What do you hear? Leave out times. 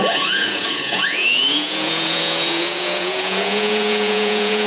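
Hacker B50-13XL brushless electric motor in a large Hangar 9 Cessna model driving its propeller during a run-up.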